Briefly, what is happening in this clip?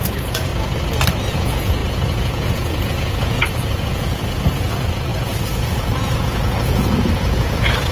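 Scattered clicks and knocks of a plastic spoon and seafood pieces against clay mortars, over a steady low rumble.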